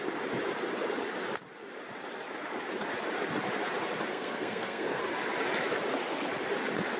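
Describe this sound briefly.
Water rushing and splashing along the hull of a Catalina 270 sailboat moving under sail, a steady hiss.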